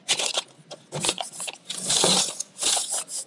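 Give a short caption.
Close-up kitchen handling sounds: baking paper rustling as it is laid into an aluminium cake pan.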